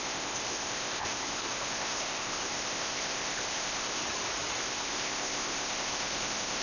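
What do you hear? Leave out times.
Steady outdoor hiss, strongest in the high register.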